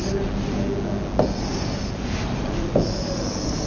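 Chalk scraping across a chalkboard in three separate strokes, each starting with a light tap and lasting under a second, as lines of a graph are drawn.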